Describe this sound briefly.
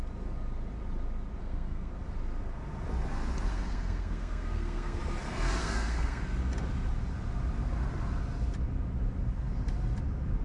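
Car engine and cabin rumble heard from inside the car, first waiting in traffic.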